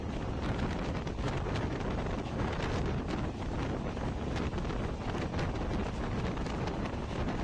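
Wind buffeting the microphone at the open window of a fast-moving passenger train, over the steady roar of the coach running on the rails with a constant patter of short clicks and rattles.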